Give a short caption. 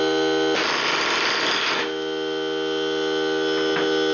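Ryobi 18V cordless oilless air compressor running steadily as it refills its tank after a nail drive.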